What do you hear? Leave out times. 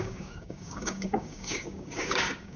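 Glossy paper instruction booklet being opened and its pages handled: scattered soft rustles and crackles.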